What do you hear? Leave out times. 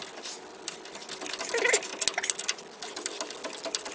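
Hand socket ratchet clicking rapidly in quick strokes, tightening a nut onto a steering spindle's stud.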